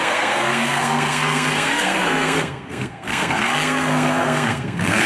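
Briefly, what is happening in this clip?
Engine of an open-wheeled dirt-track buggy on large tractor tyres, revving hard in repeated surges.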